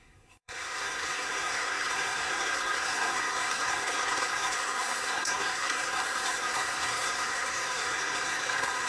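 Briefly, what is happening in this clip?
Four light taps.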